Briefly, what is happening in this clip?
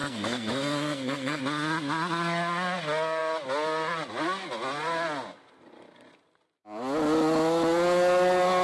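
Dirt-bike engines revving hard on a steep hill climb. First come quick rises and falls in revs.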